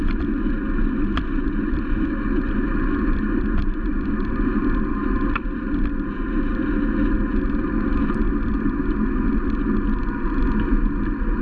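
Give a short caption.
Steady wind buffeting a bike-mounted camera's microphone, mixed with the hum of a knobby mountain-bike tyre rolling on asphalt. A few sharp clicks and knocks from the bike over bumps.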